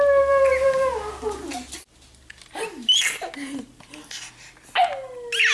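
A long, howl-like call held for about two seconds and slowly falling in pitch, then shorter calls and a rising-and-falling call near the end.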